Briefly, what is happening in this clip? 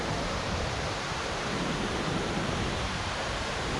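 Tall waterfall pouring down a rock face: a steady, loud rush of falling water that does not let up.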